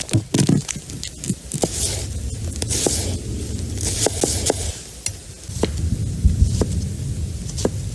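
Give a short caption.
Knife cutting an onion on a wooden cutting board.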